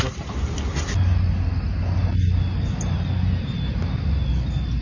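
Two sharp knocks right at the start, then quiet outdoor background: a low steady rumble with a faint thin high chirping.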